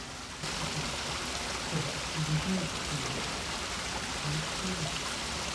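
Steady hiss of running water, like a mountain stream, coming in abruptly about a second in, with a few faint low sounds over it.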